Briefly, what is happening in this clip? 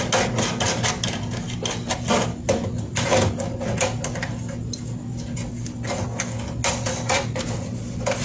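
Quick, irregular clicks and light taps of small switch parts and hand tools being worked, as push-button and selector switches are taken off a control panel door, over a steady low hum.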